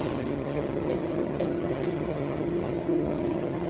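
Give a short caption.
Steady roar of commercial kitchen ventilation and equipment.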